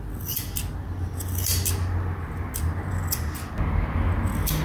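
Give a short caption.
Grooming scissors snipping through a dog's fur in quick, irregular snips, over a low steady rumble.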